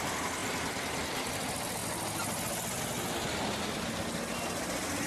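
Air-cooled flat-four engines of vintage Volkswagen buses, a Type 2 Westfalia camper and a split-window bus, running as they drive past one after another.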